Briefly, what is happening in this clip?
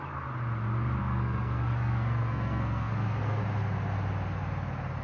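An engine passing by.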